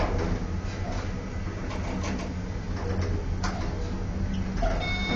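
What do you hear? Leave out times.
Elevator car of an Elitec machine-room-less traction lift travelling down: a low steady rumble of the moving car with a few clicks and knocks.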